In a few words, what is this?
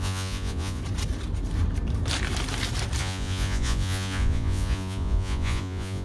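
paper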